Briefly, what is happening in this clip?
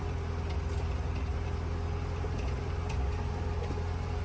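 JCB 3DX backhoe loader's diesel engine running steadily under way, heard from inside the cab: a strong deep drone with a higher whine that rises and falls a little.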